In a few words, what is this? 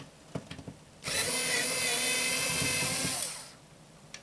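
cordless screwdriver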